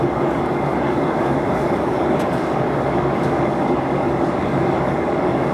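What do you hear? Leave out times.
Steady cabin noise of a Boeing 737-800 in flight, heard from a window seat: engine and airflow noise with a steady low hum, unchanging in level.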